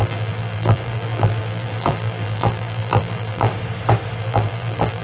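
Chinese cleaver slicing mushrooms thinly on an end-grain wooden cutting board: a steady run of sharp knocks, about two a second, which stops near the end. A steady low hum runs underneath.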